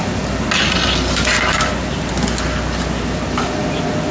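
A few scattered light clacks of a street-hockey stick striking a ball and the asphalt, with two short rushes of noise around the middle.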